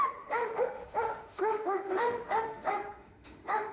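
A large dog, a Presa Canario, vocalizing close up: a rapid series of short, high-pitched cries, about eight, with a pause before a last one near the end.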